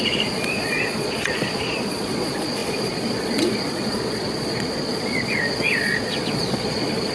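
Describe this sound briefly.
Steady high-pitched insect stridulation, crickets or bush-crickets, with scattered short bird chirps.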